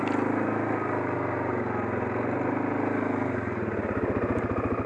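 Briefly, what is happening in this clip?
CFMOTO 500 quad's single-cylinder engine running while it drags a cut tree trunk on a tow strap over the ground.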